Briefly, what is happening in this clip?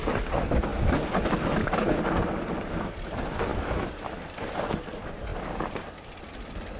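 Mountain bike running down a dirt trail.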